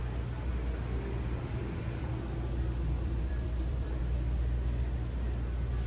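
Steady city street traffic rumble, with a brief hiss about five and a half seconds in.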